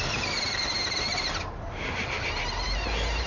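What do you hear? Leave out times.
Axial SCX10 RC crawler's brushed 21-turn Traxxas motor and drivetrain whining under throttle as the truck spins its tyres through deep snow.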